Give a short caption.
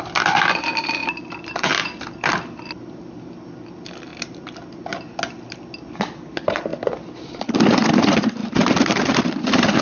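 Boiled quail eggs clinking and knocking as they are put into a plastic food container.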